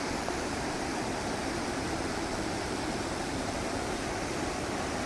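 A large waterfall in full flow: a steady, even rush of falling water.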